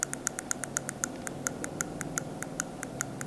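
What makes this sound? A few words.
presentation remote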